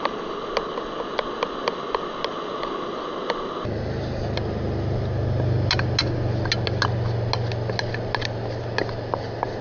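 Wooden spatula scraping and tapping in a frying pan over a canister camp stove, with the stove's steady burner noise under it. In the second half comes a run of sharp taps as rice is knocked out of a bowl into the pan with the spatula.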